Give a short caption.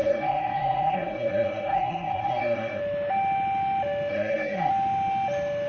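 Level-crossing warning alarm chiming a slow alternating two-tone 'ding-dong' throughout as a KRL Commuter Line electric train (ex-JR 205 series) approaches.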